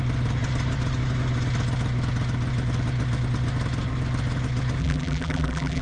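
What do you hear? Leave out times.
1979 Scorpion Whip TKX 440 snowmobile's Cuyuna two-stroke engine idling steadily, left running while the sled sits stuck in the snow.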